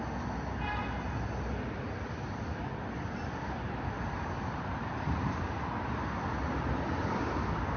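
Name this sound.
traffic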